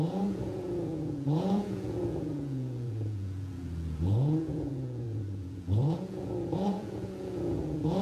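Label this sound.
car exhaust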